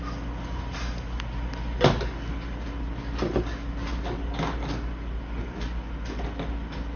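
Scissors cutting and being set down on a tabletop while small pieces of plastic and electrical tape are handled: a few sharp clicks and knocks, the loudest about one and a half seconds in, over a steady low hum.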